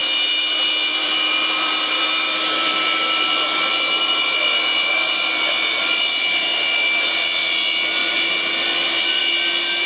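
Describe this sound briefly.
Six Ivchenko-Progress D-18T turbofans of an Antonov An-225 Mriya running as the aircraft taxis, a steady high whine with one tone slowly rising.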